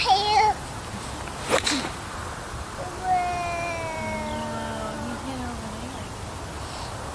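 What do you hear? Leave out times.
A golf club striking a ball on a tee shot.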